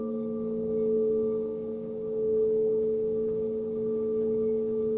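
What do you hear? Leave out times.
Several singing bowls ringing together in long, sustained, pure tones.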